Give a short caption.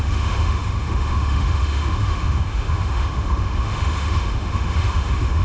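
Jet boat under way at steady speed: a constant low engine rumble with a steady mid-pitched whine, water rushing past the hull and wind buffeting the microphone.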